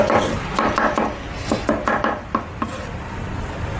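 Kitchen knife chopping tomatoes on a wooden cutting board: a quick, irregular run of sharp knocks of the blade on the board, which stops about three seconds in.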